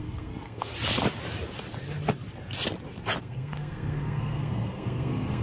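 Car interior: a steady low hum of engine and road noise. It is broken in the first half by a loud rustle and a few short knocks, and from past the middle a low engine drone grows a little louder.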